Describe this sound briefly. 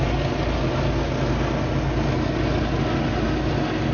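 Walk-behind snowblower's small engine running steadily as it clears snow.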